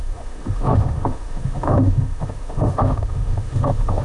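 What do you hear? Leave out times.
Water slapping and splashing around a stand-up paddleboard on lightly choppy water, with paddle strokes.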